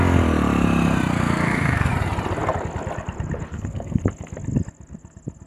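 Motorcycle engine pulling away and riding off, loud at first and fading steadily over about five seconds.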